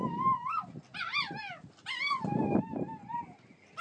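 Affenpinscher howling in about four drawn-out, wavering calls that rise and fall in pitch, with a short pause near the end.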